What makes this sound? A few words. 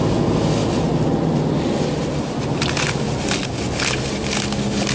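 sickle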